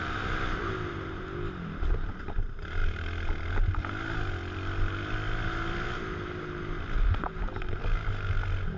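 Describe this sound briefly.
Kawasaki KLX110 pit bike's small air-cooled single-cylinder four-stroke engine being ridden hard, the revs rising and falling with each throttle change and gear shift. A few sharp knocks break in along the way.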